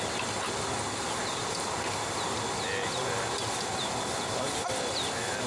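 Outdoor field ambience with small birds chirping faintly. A short, sharp pitched call sounds about four and a half seconds in, and a louder one comes right at the end.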